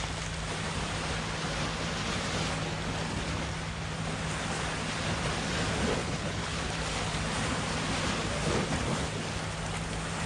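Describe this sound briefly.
Sea surf washing with wind buffeting the microphone, over a steady low motor hum.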